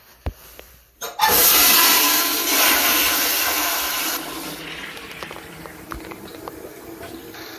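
Hotel toilet flushing with great force. A click comes first, then about a second and a half in a sudden loud rush of water that stays at full strength for about three seconds. It then dies down into quieter running water.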